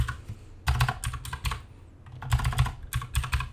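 Typing on a computer keyboard, in three short bursts of keystrokes with pauses between.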